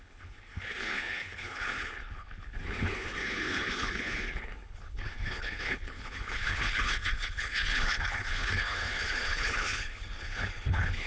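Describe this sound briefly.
Snowboard sliding and carving on snow, the edge scrape swelling and fading with each turn, under constant wind buffeting on the camera microphone.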